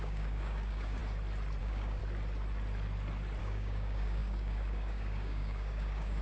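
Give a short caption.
Open canal tour boat under way: a steady low motor drone with the wash of the wake churning behind the stern.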